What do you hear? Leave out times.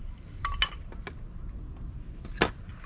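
Wind rumbling on the microphone, with several sharp clinks and knocks scattered through it.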